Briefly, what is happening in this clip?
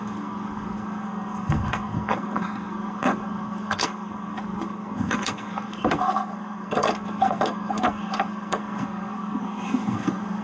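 Irregular clicks and knocks of hard 3D-printed plastic parts being handled, pressed together and set down on a wooden desk.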